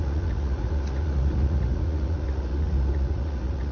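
Steady low rumble of engine and road noise inside the cabin of a small panel van on the move.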